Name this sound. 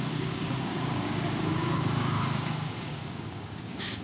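vehicle engine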